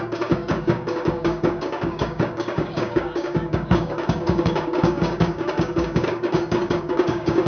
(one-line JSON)
{"title": "Rond de Energiecentrale, Segbroek, The Netherlands - Brassband tijdens Buurtfeest De Verademing", "date": "2012-05-12 14:42:00", "latitude": "52.07", "longitude": "4.29", "altitude": "1", "timezone": "Europe/Amsterdam"}